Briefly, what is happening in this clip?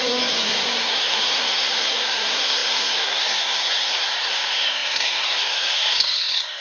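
Electric rotary tool with a mounted grinding stone grinding out a port in a two-stroke motorized-bicycle cylinder.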